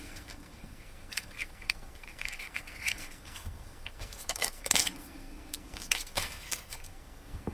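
Light clicks, taps and paper rustling from hands handling small cardstock pieces and peeling glue dots off their roll, scattered and irregular.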